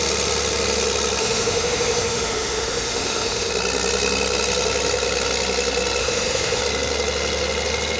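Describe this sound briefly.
Caterpillar 623E elevating scraper loading: its diesel engine working under load while the paddle elevator churns dirt up into the bowl, with a whine that slides in pitch.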